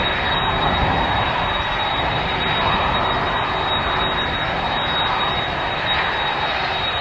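Kawasaki C-2 transport's two General Electric CF6 turbofans running at taxi power as the aircraft rolls: steady jet engine noise with a thin, high steady whine over it.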